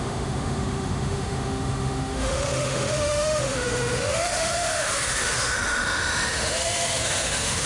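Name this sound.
drone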